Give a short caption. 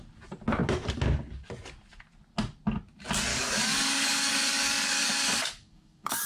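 Clatter of cables and clamps being handled.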